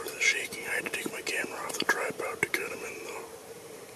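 A person whispering close to the microphone, with a few sharp clicks, trailing off about three and a half seconds in.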